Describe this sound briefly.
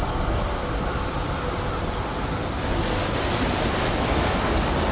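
Melbourne tram running along street track past a stop, with steady rumble and rail noise from its wheels on the rails, over city street noise.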